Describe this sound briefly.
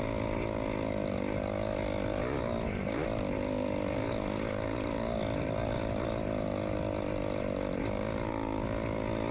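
KTM 500 EXC-F dirt bike's single-cylinder four-stroke engine running as the bike is ridden, its revs rising and falling with the throttle.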